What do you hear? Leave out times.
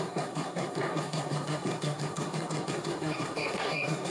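CNY E900 computerized embroidery machine stitching a design at a fast, steady rate.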